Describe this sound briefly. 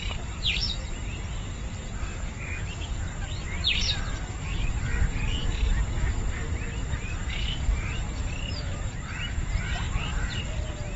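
Outdoor ambience of small birds chirping here and there, over a constant low rumble and a steady faint high whine, with a few sharp clicks.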